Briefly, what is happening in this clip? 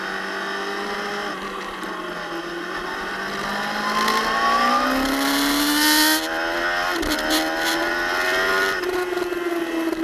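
Suzuki GSX-R600 K7 inline-four engine on track, revving up and easing off through corners, its pitch climbing, falling and stepping down at quick upshifts.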